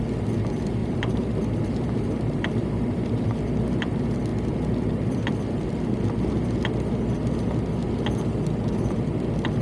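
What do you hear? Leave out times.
A car driving on a wet road, heard from inside the cabin: steady engine and tyre rumble.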